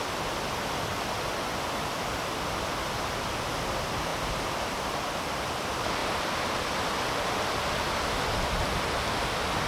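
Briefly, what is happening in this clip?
Steady rushing of river water: an even noise that holds the same level throughout.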